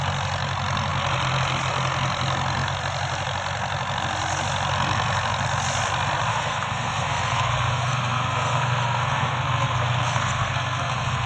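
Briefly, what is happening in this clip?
Diesel engines of two Belarus 510 tractors running steadily, hitched in tandem to pull a heavily loaded sugarcane trolley.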